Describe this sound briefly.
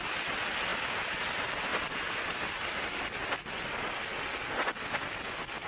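A long string of firecrackers going off in a rapid, continuous crackle.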